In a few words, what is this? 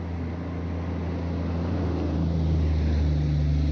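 truck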